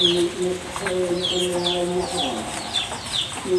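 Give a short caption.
Chicks peeping.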